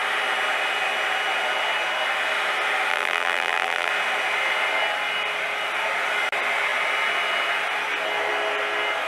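BaByliss I-Pro Rotating Brush 800 hot-air styling brush running: a steady rush of blown air with a faint, even motor whine.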